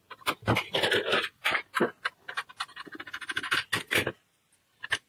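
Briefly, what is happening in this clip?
Irregular clicks, taps and light clattering of hands handling parts and wiring inside an open satellite receiver's metal chassis, in clusters with short silent gaps.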